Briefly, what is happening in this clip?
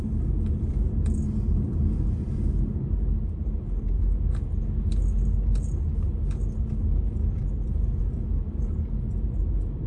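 Car driving on an uphill mountain road, heard from inside the cabin: a steady low rumble of tyres and engine, with small jingling and rattling clicks from loose items in the car.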